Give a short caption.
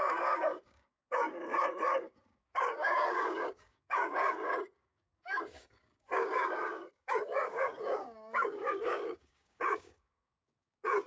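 Nine-month-old female Dogo Argentino barking at a stranger, defensive-aggressive barking.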